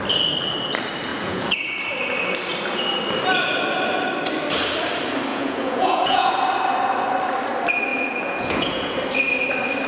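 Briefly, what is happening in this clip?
Table tennis ball hitting rackets and the table during rallies, a string of short, sharp pings at irregular intervals ringing in a large hall. Voices chatter in the background.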